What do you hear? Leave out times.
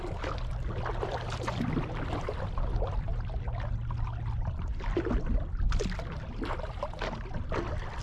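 Kayak paddle strokes.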